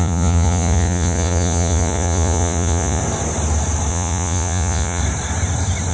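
Outdoor morning ambience: insects, most likely crickets, make a steady high-pitched drone over a low, steady rumble.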